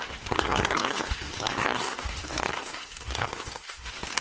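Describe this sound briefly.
Hands crushing and crumbling pieces of dry, crisp soap: a dense run of crunching and crackling.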